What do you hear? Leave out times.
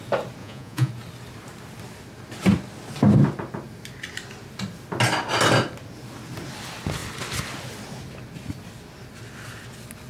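A scraper scraping dried acrylic paint off a glass palette.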